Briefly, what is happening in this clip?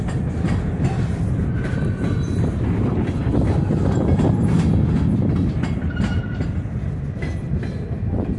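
Freight cars of a long freight train, centerbeam flatcars and covered hoppers, rolling steadily past close by. Their wheels click-clack over the rail joints over a continuous rumble, with a few brief high-pitched wheel squeals now and then.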